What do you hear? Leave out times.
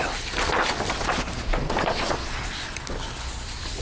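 Sheets of paper rustling and being handled as copies of a report are passed round and looked over.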